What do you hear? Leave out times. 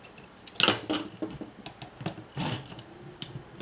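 Small screwdriver and fingers working on a JVC camcorder's metal-and-plastic tape mechanism: scattered light clicks, taps and scrapes of tiny parts, irregular and close.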